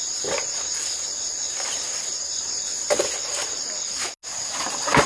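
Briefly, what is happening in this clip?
Steady high-pitched insect chorus drone.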